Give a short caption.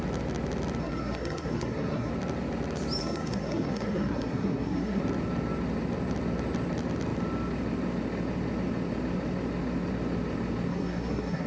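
Heavy diesel tractor-trailer engine running at a steady idle-like drone while the rig backs slowly.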